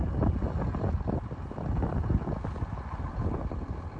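Wind buffeting the microphone: a steady low rumble with irregular gusty flutter.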